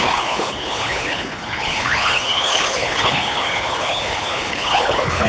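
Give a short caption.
Electric 1/8-scale RC buggies' motors whining as the cars race over the dirt track, the pitch rising and falling as they accelerate and slow.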